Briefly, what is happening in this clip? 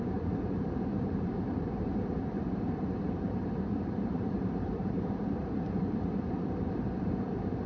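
Passenger jet cabin noise in cruise flight: a steady, unchanging low drone of engines and airflow, strongest in the low range, with a faint even hum above it.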